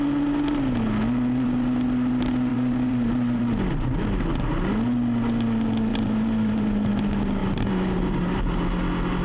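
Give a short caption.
Sport motorcycle engine revving hard as heard from a camera mounted on the bike, under heavy wind and road rush.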